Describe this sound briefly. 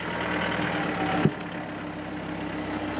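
Land Rover Defender 110's engine running at low revs as it crawls over a rock step, growing louder as it comes close by.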